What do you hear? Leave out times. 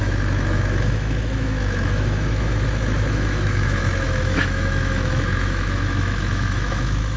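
Heavy diesel engine of a working bulldozer, running steadily.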